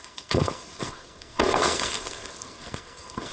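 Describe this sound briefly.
Irregular knocks and scrapes of hand work in an earth pit: rocks clunking against each other as they are set in place, and a small pick chopping into soil.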